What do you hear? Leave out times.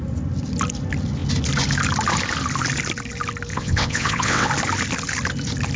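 A sand-and-cement (concrete) block being squeezed and crumbled by hand into a basin of water: gritty crunching mixed with sloshing and trickling water. It comes in irregular stretches.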